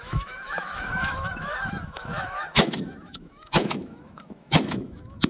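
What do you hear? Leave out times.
A large flock of geese honking and calling continuously.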